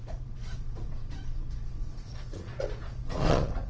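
Classroom room tone during quiet work: a steady low hum with faint, scattered student voices, and a brief louder noise near the end.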